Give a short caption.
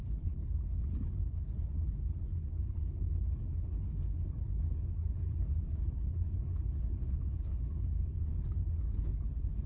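Car driving slowly over a cobblestone street: a steady low rumble of tyres and road.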